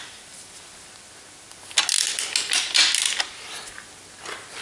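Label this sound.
ratchet wrench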